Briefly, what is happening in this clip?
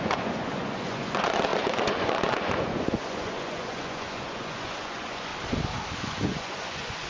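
Aerial fireworks shells bursting with crackling stars.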